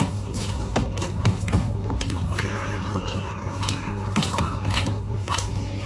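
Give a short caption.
Eating by hand from steel plates: fingers mixing rice and curry with sharp clicks against the metal, and chewing.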